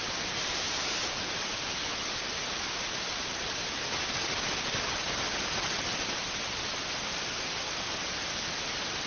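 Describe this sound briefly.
Loud, steady hiss of static-like white noise, strongest in the treble, with no tones or separate events.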